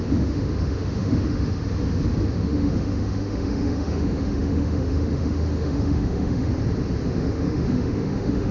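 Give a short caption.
Wakesurf boat's engine running steadily underway, with water rushing and wind buffeting the microphone.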